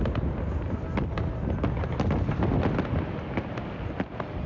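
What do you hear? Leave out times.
Fireworks display: aerial shells bursting in a dense, irregular run of bangs and crackles, over a continuous low rumble.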